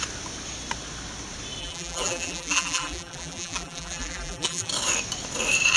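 A steel spoon scraping and clinking against a stone mortar and a stainless steel bowl as coarsely ground chana dal is scooped from one into the other. The bowl rings briefly at each knock, in a few short clusters about two seconds in and again around five seconds.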